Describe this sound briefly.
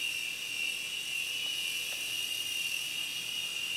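Electric motor and rotors of a small toy 2-channel RC helicopter in flight: a steady high whine that wavers slightly in pitch.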